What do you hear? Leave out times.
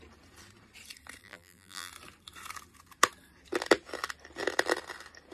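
A person biting and chewing a lump of charcoal, with crunching and crackling in the mouth.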